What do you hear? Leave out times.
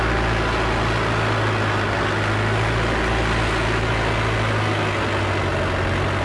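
Mahindra Arjun Novo 605 tractor's turbo diesel engine running steadily under heavy load, pulling a spring-tine cultivator through soil. The engine note shifts down slightly a couple of times in the later part.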